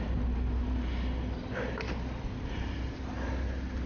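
Low, steady rumble of wind and rolling noise on a bike-mounted camera as a mountain bike coasts slowly over pavement, with a few short high chirps.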